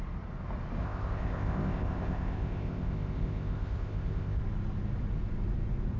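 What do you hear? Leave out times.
A car driving on the road: a steady low rumble of engine and tyres, with a few faint clicks.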